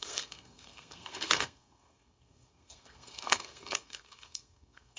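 Crinkling and rustling of packaging being handled close by, with two louder crinkles, about one and a half seconds in and again near three and a half seconds.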